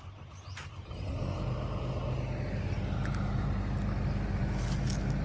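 Caterpillar hydraulic excavator's diesel engine running, a steady low drone that swells in about a second in and then holds.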